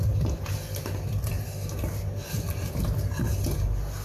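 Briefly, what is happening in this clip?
A scatter of faint, soft knocks as cut tomato pieces slide from a bowl and drop into an aluminium pressure cooker.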